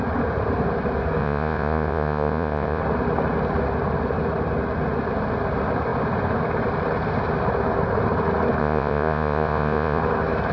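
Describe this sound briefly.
UH-60 Black Hawk helicopter hovering, its rotor and turbine engine noise loud and steady throughout.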